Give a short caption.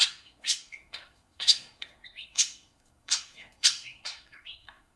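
Pet budgerigars chattering.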